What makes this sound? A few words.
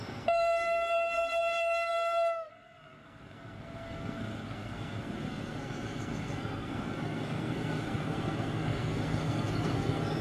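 freight train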